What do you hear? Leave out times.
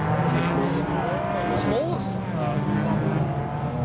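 Rallycross cars racing on the circuit, their engines revving up and down through the gears as they accelerate and brake for the corners.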